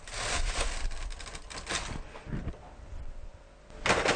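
Double-bed knitting machine carriage slid across the needle beds, knitting a row. A sliding rattle lasts about two seconds, then a shorter one comes near the end.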